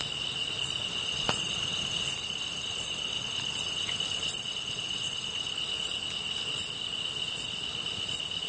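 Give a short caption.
A chorus of night grass insects (crickets and katydids).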